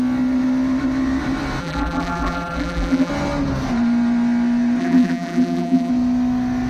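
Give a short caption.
Citroen Saxo race car's 1.4-litre four-cylinder engine heard from inside the stripped cabin, running hard at high revs, its pitch dipping and jumping again at gear changes several times.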